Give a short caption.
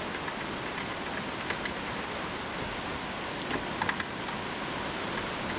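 Steady hiss of background noise with scattered clinks of metal parts and tools as an engine mount and its bolts are fitted into the engine bay.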